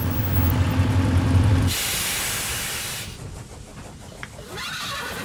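Motorcycles riding past with their engines running, growing louder for about two seconds. Then the sound cuts abruptly to a loud burst of steam hiss from a locomotive, which fades away.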